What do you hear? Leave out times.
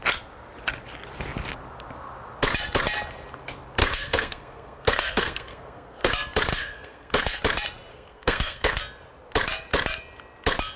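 Tokyo Marui Glock 17 Gen4 gas blowback airsoft pistol firing a string of about a dozen single shots from a VFC Glock Gen5 gas magazine.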